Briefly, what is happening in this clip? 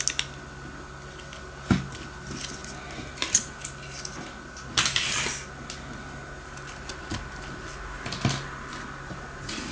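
Toy packaging being handled by hand: irregular rustling and crinkling of plastic and card, with a few sharp clicks between stretches of quiet.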